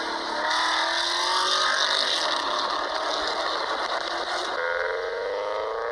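Car engine sound clips played one after another. The first is a Porsche Cayenne accelerating, its pitch climbing steadily. About five seconds in it switches to a second car's engine, which starts lower and climbs again.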